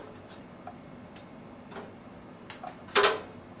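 Thin sheet-metal motherboard I/O shield clicking against the rear opening of a steel PC case as it is pressed into place: a sharp click at the start, a few faint ticks, and a louder metallic clack about three seconds in.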